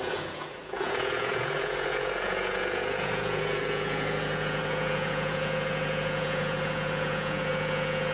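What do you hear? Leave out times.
A faint low hum.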